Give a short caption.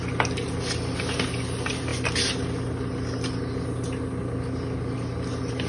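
Small dog chewing and licking a piece of fig.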